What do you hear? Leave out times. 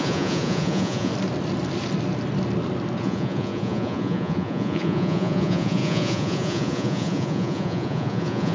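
Steady low engine-like hum over a background of noise.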